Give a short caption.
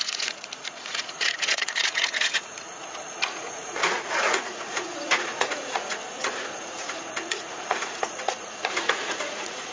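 Wooden chopsticks stirring noodles in an aluminium pot, clicking and scraping against the thin metal rim and sides.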